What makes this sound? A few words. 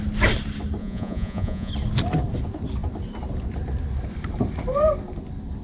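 trolling motor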